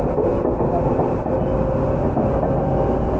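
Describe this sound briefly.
Running noise inside a Tobu 10030 series field-chopper electric train's motor car: steady rumble of wheels on rail with traction motor whine, its tones rising slowly in pitch as the train gains speed.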